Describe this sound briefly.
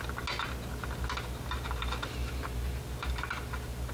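Light, irregular clicks and taps of hard styrene model-kit parts being handled and fitted against a plastic hull.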